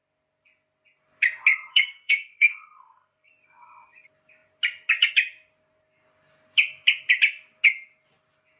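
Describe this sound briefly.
Yellow-vented bulbul (trucuk) singing.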